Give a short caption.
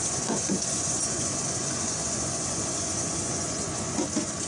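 Chicken pieces frying in a pan on high heat.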